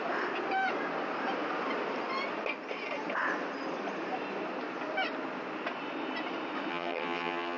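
Yellow metal playground seesaw ride squeaking in short honk-like squeaks as it rocks up and down, with two sharp knocks about four and a half seconds apart.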